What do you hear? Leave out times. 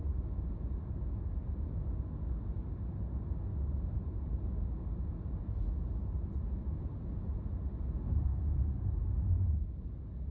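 Car travelling at expressway speed: a steady low rumble of tyre and road noise.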